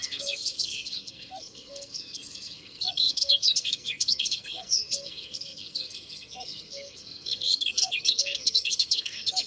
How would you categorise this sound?
Soundscapes > Nature